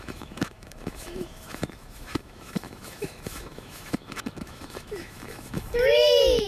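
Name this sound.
hands on mat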